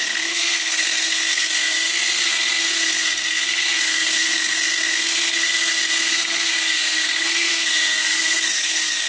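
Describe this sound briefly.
Electric drill spinning a homemade chicken plucker, a PVC cap fitted with rubber bungee-cord fingers, running steadily as a chicken is held against the fingers. Its whine dips briefly in pitch a couple of times.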